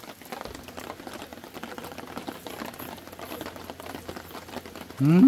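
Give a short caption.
Pork belly sizzling and crackling in its fat on a hot cast-iron griddle.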